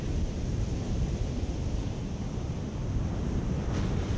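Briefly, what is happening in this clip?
Surf breaking and washing up a sandy beach, with steady wind rumbling on the microphone.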